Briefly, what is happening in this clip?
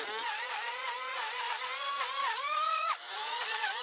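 Gas string trimmer's small two-stroke engine running and cutting grass, its pitch rising and falling as the throttle is squeezed and eased.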